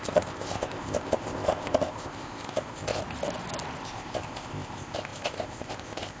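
A golden retriever–cocker spaniel mix licking and lapping whipped cream out of a paper coffee cup. Wet licks and smacks come irregularly, several a second.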